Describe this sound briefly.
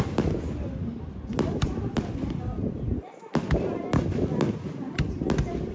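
Aerial firework shells bursting one after another in a continuous display.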